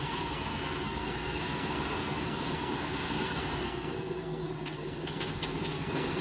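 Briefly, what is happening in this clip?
Alstom Class M9 diesel-electric locomotive running light, its engine a steady drone.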